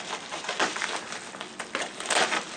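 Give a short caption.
Plastic poly mailer bag crinkling and crackling as hands work at it with a small knife, in irregular rustles with a few sharper crackles.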